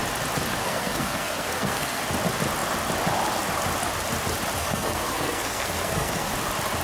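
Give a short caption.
Steady pouring rain, an even hiss, with a few short sharp ticks scattered through it.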